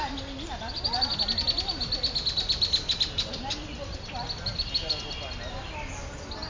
The object that can be seen at this location is a sign (approx. 150cm height) depicting the number 42, designating the geographical north latitude at which it is placed. Birds are a variety of warblers, thrushes, red-winged blackbirds, etc. returning on their Spring migration.
Zoom H6 w/ MS stereo mic head.